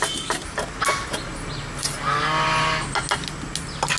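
Steel ladle clinking and tapping against a steel bowl and plate as rice flour is scooped and tipped into warm water: a scatter of sharp clicks. A drawn-out call sounds in the background about halfway through.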